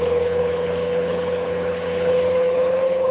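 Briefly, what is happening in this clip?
Mitsubishi L300 pickup with a triple-pipe 'srigala' (wolf) whistle exhaust, giving a loud howling tone whose pitch follows the revs. It holds steady, slowly climbing, for about half the time.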